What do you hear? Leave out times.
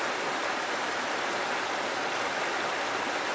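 Shallow rocky stream rushing and splashing over small cascades between boulders: a steady, even rush of water.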